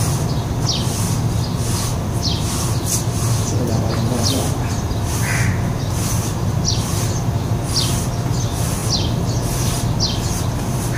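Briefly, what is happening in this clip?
Birds calling.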